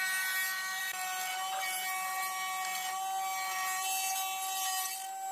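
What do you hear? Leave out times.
A power tool runs with a steady whine while working wood, over a continuous rasping cutting noise.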